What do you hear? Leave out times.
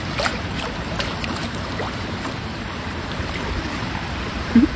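Wind buffeting the microphone over choppy lake water, a steady low rumble with faint scattered ticks.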